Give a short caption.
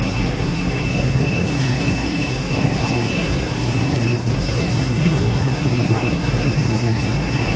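Steady machinery noise of a poultry processing line: a continuous drone with a constant high whine, while water froths and churns in a stainless steel tank.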